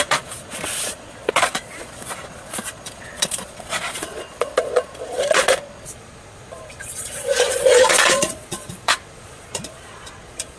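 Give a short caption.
Metal camp pots and a mess tin clanking and clinking as they are lifted out of a storage box and set down on a wooden table: scattered knocks.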